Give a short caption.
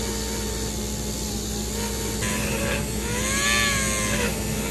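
Small electric motor of a slot-car tire truer spinning a front tire while a sanding block is held to the rubber. Its whine sags and recovers in pitch again and again as the block bears on the tire and eases off, with a light grinding hiss.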